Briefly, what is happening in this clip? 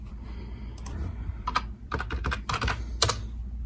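Typing on a computer keyboard.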